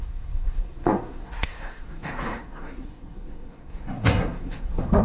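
Half a dozen sharp clinks and knocks of metal cookware being handled: solid-fuel cubes put into a metal burner stand and a stainless-steel dry pot set down on top of it.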